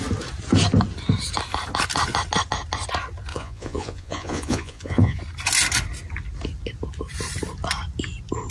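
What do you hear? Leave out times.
A catfish being measured with a tape measure on the deck of an aluminum jon boat: many small scattered clicks of the tape and handling.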